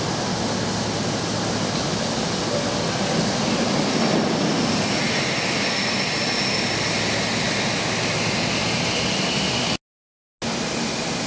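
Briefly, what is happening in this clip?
Steady hiss of steam escaping from the standing LMS Royal Scot class 4-6-0 locomotive 46115 Scots Guardsman.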